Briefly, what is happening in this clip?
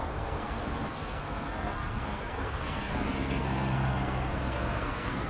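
Steady road traffic noise.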